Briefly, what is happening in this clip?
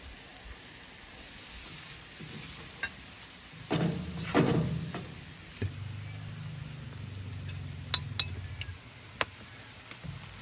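Food frying in a skillet: a steady sizzle with frequent sharp clicks of a utensil against the pan.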